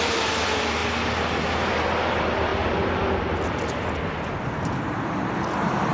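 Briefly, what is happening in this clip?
Twin-engine widebody jet airliner on final approach with its gear down, a steady jet engine noise.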